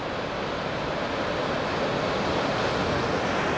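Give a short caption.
Turbulent sea water surging and breaking over shore rocks.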